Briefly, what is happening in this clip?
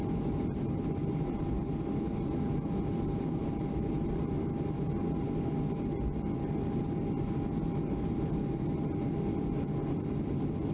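Boeing 737-400 cabin noise from its CFM56-3 turbofan engines at taxi power, heard from a window seat: a loud, steady rumble with a constant whine held on one pitch.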